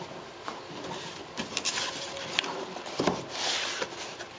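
Cardboard box being opened by hand: its flaps and lid rub and scrape, with a few light knocks and clicks.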